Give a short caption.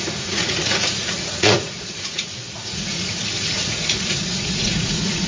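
Kitchen tap running into a stainless steel sink as chopsticks are rinsed under the stream.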